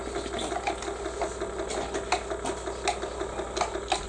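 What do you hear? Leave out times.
Small electric motor of a rotating display turntable running, a steady hum with a fast, regular ticking pulse.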